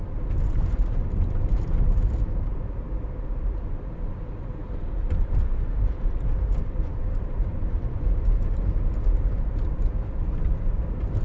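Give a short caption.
Interior cabin noise of a moving Toyota Noah 70-series minivan: a steady low rumble of engine and tyre noise, with a faint steady hum above it.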